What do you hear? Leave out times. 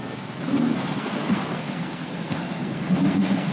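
Jeep Wrangler fording a creek at low speed: the engine runs steadily while the tyres push and splash through flowing water.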